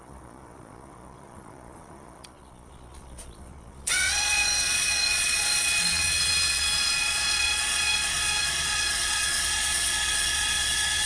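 The original Eco-Worthy solar tracker's old 12-inch linear actuator starts up about four seconds in and runs steadily, its motor and gearing giving off a loud whine made of several fixed pitches: the noise that drove the owner to fit a quieter actuator.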